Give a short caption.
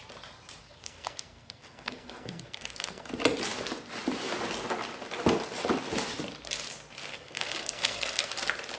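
Packaging being handled: plastic wrapping and paperwork crinkling and rustling, with scattered clicks and a few dull knocks.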